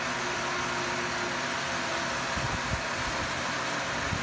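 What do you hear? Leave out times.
A steady machine hum holding several fixed pitches.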